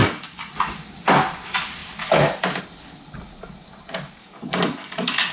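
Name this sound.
side skirt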